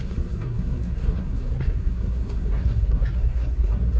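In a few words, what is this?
footsteps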